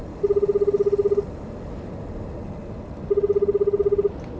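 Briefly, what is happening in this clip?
A phone call being placed: three short beeps as the number is entered.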